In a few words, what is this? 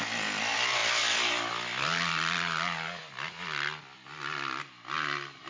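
dirt bike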